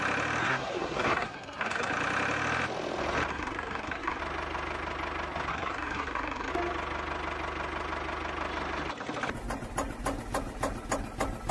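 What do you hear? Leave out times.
Tractor engine running steadily.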